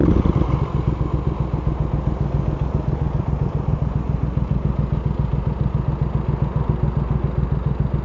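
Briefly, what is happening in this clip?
Triumph Scrambler 900's parallel-twin engine through aftermarket Arrow exhaust pipes, heard from the rider's position. It runs low and steady.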